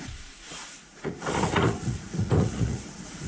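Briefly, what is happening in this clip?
Irregular knocks, clunks and clatter of hard objects being handled.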